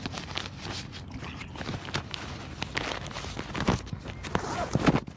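A folded pop-up tent and its carry bag being handled and zipped up one-handed: irregular rustling and scraping with small clicks, and a few heavier thumps in the second half, the loudest near the end.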